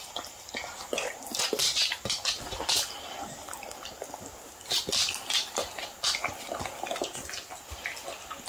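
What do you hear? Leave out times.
Small dog chewing dry kibble from a plastic bowl: faint, irregular crunches and clicks, a few louder ones scattered through.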